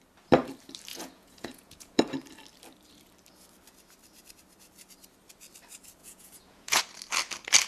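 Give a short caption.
A knife works a raw chicken thigh on a wooden chopping board.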